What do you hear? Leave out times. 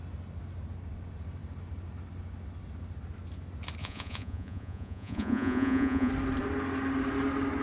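Union Pacific Big Boy 4014's steam whistle.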